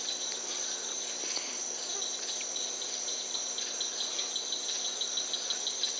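Night insect chorus of crickets: a steady high-pitched trill with a faster pulsing chirp a little lower, the pulsing standing out more in the second half.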